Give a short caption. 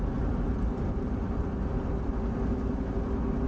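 Opel Blazer at highway speed heard from inside the cabin: a steady, loud drone of engine, drivetrain and tyre-on-road noise as it gently gains speed from about 100 to 110 km/h.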